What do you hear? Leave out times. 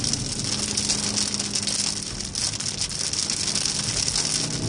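Inside a 2014 VW Golf VII R driving fast on a soaked track: a steady hiss of rain and tyre spray, over a faint note from its 2.0-litre turbocharged four-cylinder engine.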